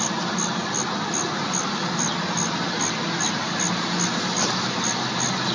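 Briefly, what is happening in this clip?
Steady outdoor background noise with a low hum.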